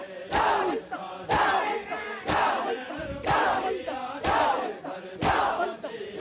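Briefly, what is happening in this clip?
A crowd of men chanting a noha in unison.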